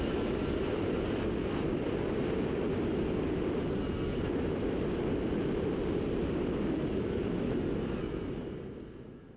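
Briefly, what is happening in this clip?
2009 KTM 125 EXC Six Days two-stroke single-cylinder engine with an aftermarket KTM Racing exhaust, running under way on a dirt track.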